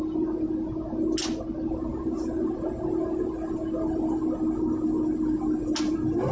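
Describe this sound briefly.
Inside a vehicle cabin at highway speed: a steady engine drone with a held hum over low road rumble, broken by two sharp clicks.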